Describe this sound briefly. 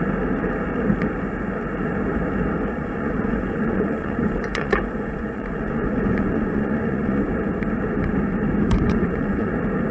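Steady rushing wind and road noise on a bicycle-mounted camera's microphone while riding, with a few sharp clicks.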